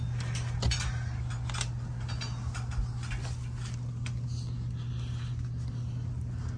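Steady low hum of the HVAC system's blower fan running, with scattered clicks and rustles over it.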